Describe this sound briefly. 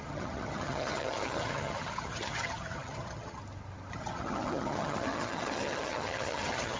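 Ocean waves washing in.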